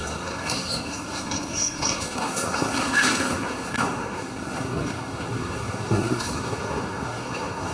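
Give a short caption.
Demolition by an XCMG excavator tearing down a timber and corrugated-metal roof.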